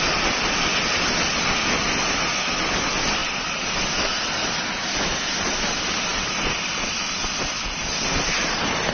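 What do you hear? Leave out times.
Gas cutting torch hissing loudly and steadily as its flame and oxygen jet cut through a steel rail.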